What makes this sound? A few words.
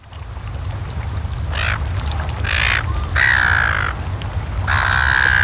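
shorebird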